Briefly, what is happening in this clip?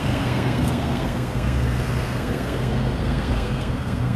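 Steady city street traffic noise: a continuous low rumble of passing vehicles with a faint engine hum.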